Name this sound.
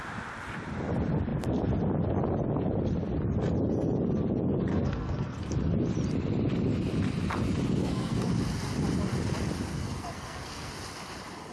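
wind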